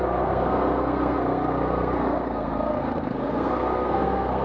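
Yamaha 700 ATV engine running at a steady, moderate speed while riding, its pitch sagging slightly and recovering about two and a half seconds in.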